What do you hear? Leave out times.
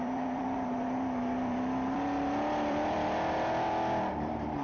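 In-car sound of a dirt-track Sportsman Late Model race car at speed.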